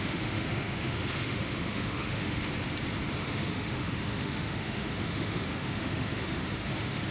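Steady rushing noise from a fully involved house fire and the fire hoses spraying water onto it, over a low engine rumble. A brief sharp snap comes about a second in.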